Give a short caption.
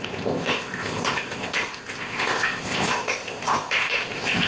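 A spoon stirring thick potato goulash in a large stainless steel pot.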